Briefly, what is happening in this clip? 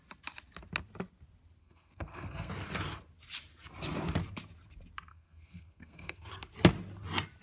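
Small flat-blade screwdriver prying the brittle plastic retaining tabs on the back cover of a Honda Insight Gen1 instrument cluster: a string of irregular plastic clicks and scrapes, with a few louder sharp snaps as tabs pop free and handling noise of the plastic housing.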